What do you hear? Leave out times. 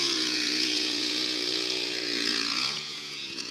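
Yamaha TT-R dirt bike's single-cylinder four-stroke engine revving up and falling back again and again as it is ridden around a dirt track.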